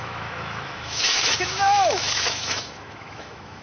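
A small ground firework going off with a loud spraying hiss for about two seconds, starting about a second in, and a person's exclamation over it.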